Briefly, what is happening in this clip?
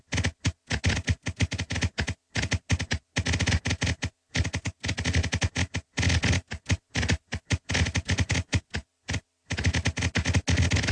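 Earthquake sonification clicks: a rapid, irregular stream of short clicks, one for each quake circle popping up on the map, with louder clicks for bigger earthquakes.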